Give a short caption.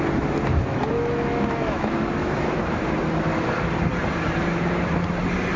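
Nissan Patrol off-roader's engine running steadily under load as it crawls through muddy forest ruts, its note shifting slightly in pitch.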